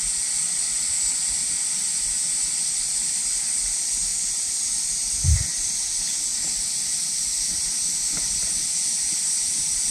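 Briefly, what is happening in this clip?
A steady high-pitched hiss.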